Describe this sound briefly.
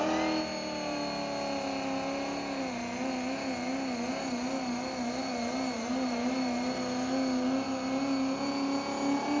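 Diesel pickup truck engine held at high revs under full load while pulling a sled.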